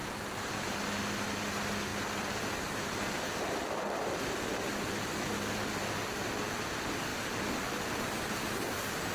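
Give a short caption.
Electric motor and propeller of a Dynam Waco RC biplane in flight, a steady hum under a loud rush of wind over the plane's onboard camera.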